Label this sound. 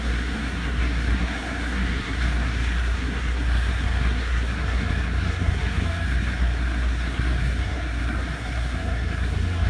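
ambient noise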